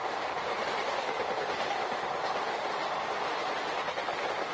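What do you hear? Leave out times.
An Indian Railways express train's locomotive horn sounds two long blasts on one steady note.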